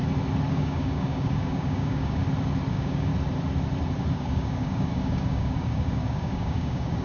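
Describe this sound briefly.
Scania K340EB coach's diesel engine running, a steady drone heard from inside the passenger cabin.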